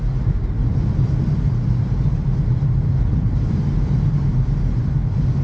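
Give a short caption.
Steady low road and engine rumble inside a moving Mini's cabin.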